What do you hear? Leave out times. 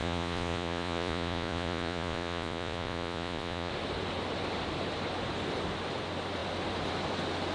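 Rough Atlantic surf breaking and washing among coastal rocks.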